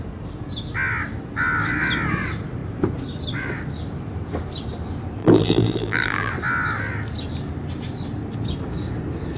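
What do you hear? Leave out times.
Crows cawing in short runs of harsh calls again and again.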